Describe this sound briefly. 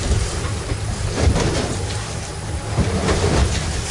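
Wind buffeting the microphone as a steady low rumble, with choppy water splashing against the boat's hull.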